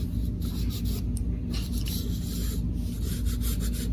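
Graphite pencil scratching across drawing paper in a series of short, irregular strokes, over a steady low hum.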